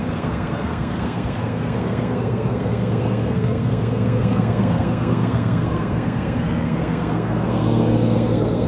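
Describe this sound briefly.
John Deere combine running while harvesting soybeans: a steady engine and machinery drone with a low hum. It shifts abruptly in tone and level a few times.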